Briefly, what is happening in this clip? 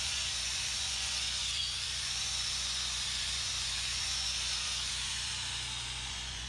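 A compact tractor's diesel engine running steadily.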